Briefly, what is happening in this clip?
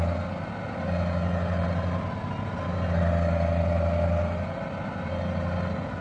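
Rice combine harvester's diesel engine working hard under load, swelling and easing in about six surges as the machine strains to pull free of deep, sticky mud.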